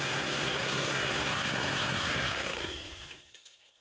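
Electric power tool running steadily for about three seconds, then winding down after it is switched off.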